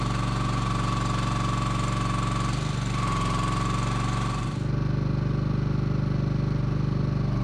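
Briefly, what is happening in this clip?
Log loader crane's engine and hydraulics running as the crane is worked: a steady engine drone.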